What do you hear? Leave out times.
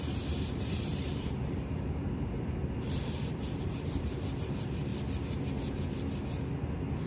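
Servo motors of a 3D-printed quadruped robot dog buzzing as its legs shift through programmed moves. A high, scratchy hiss of rapid ticking cuts in and out in long stretches over a steady low hum.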